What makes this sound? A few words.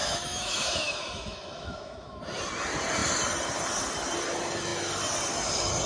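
blower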